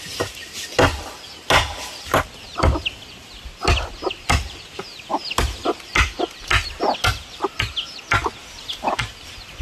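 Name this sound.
chicken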